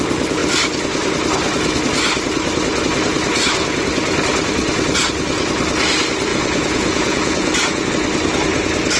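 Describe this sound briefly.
Concrete mixer running steadily, its engine and turning drum making a continuous mechanical drone.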